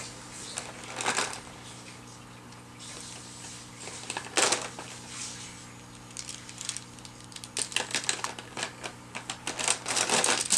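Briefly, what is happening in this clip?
Plastic toy links clicking and clattering against each other and a clear plastic bin as a toddler rummages through them.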